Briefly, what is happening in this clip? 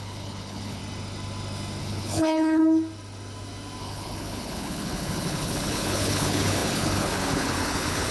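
Adelaide Metro diesel railcars. First a steady low engine hum from a railcar at the platform.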